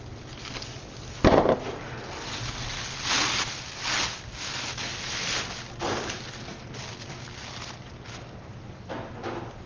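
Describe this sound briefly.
Cling film crinkling and rustling as it is peeled off a large block of dough.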